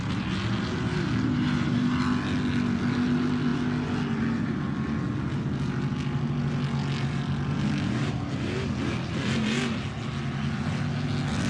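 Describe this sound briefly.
Several Ultra4 4400-class off-road race cars racing on a dirt track, with more than one engine running at once. Their engines rev up and fall back repeatedly as the cars accelerate and shift.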